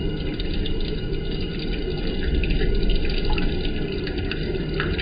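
Waterfall-style bathroom faucet running, a thin sheet of water splashing steadily and faintly into the sink basin.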